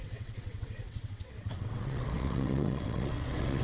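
A small motorbike engine running, getting louder about two seconds in.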